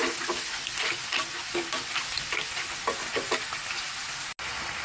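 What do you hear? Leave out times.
Wooden spoon stirring green mussels and shrimp in a cast iron pan, the shells clattering over the sizzle of butter and garlic.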